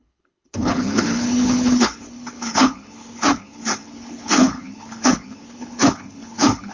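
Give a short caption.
Electric mixer grinder grinding chutney.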